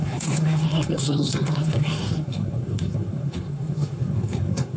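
Pencil writing on a spiral-bound notebook page: faint scratching with small ticks and taps, a few sharper ones in the first couple of seconds, over a low steady hum.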